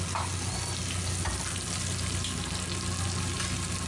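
Food sizzling in a pot on the stove, a steady hiss, with a few sharp clicks and knocks of kitchen things, the loudest about two and a half seconds in.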